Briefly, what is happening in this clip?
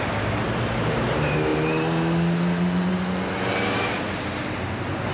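Road traffic with cars and heavy trucks passing. Truck engines climb in pitch, drop back and climb again as they pull away through the gears.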